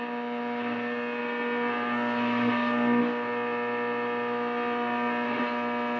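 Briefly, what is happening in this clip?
1934 RCA 128 tube radio being tuned across the dial between stations.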